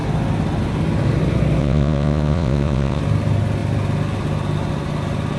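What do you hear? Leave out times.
Pressure washer motor running with a steady hum at a motorcycle wash.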